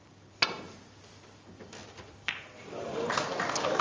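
Snooker balls clicking: a sharp click about half a second in as the cue ball is struck, and a second, softer click about two seconds later as the cue ball meets the yellow. Audience noise rises near the end.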